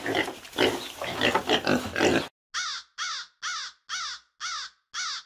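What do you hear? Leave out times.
A series of short animal-call clips cut one after another.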